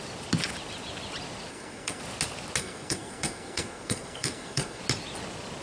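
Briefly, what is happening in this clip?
Tent stake being hammered into the ground: a double knock.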